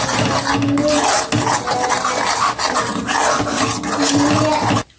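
Steel ladle stirring and scraping thick masala paste around a kadai, in quick repeated strokes, until it stops near the end.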